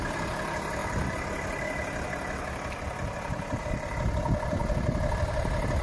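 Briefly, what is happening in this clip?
Volvo FH 540's 13-litre six-cylinder diesel idling steadily.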